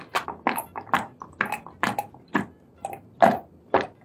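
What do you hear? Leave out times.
Close-miked eating sounds: wet chewing, smacking and slurping of noodles and seafood in sauce.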